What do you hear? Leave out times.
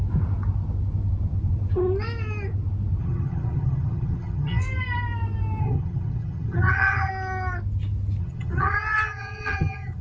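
Domestic cats meowing for breakfast at a closed door.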